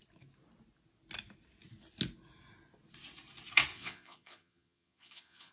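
Light clicks and taps of coin holders being handled and set down on a table: a cardboard 2x2 coin flip and a plastic coin capsule. The taps come scattered, with the sharpest one a little before the middle and another about a second and a half later, with a faint rustle between them.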